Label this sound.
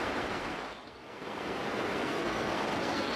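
ambient noise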